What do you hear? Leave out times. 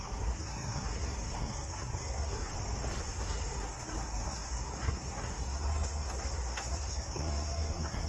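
A steady, high-pitched chorus of insects chirring from the surrounding vegetation, over a low rumble and the faint scuff of footsteps on pavement and stone steps.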